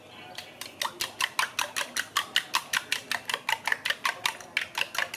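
Metal spoon beating egg in a ceramic bowl: quick, even clinks against the rim, about six a second, starting about half a second in.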